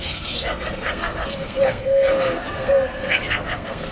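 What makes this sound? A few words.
birds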